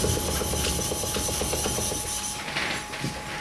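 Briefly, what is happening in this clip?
The back of a new T10 steel plane blade being rubbed back and forth on fine abrasive film stuck to plate glass and wetted with honing fluid, a steady rhythmic scraping as the back is lapped flat.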